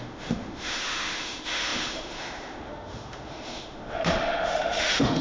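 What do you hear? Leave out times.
Rustling and rubbing of fabric against a cushioned wooden armchair as a person shifts in it and gets up.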